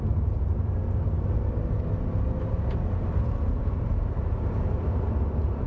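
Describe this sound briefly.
Porsche sports car driven hard on a race track, heard inside the cabin: a loud, steady rumble of engine, tyres and wind.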